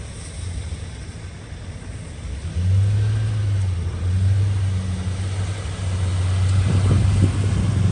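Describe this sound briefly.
Pickup truck engine pushing snow with a Boss V-plow, a low rumble that grows louder and works harder during two stretches.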